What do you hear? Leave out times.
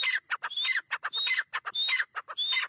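Grey francolin calling loudly.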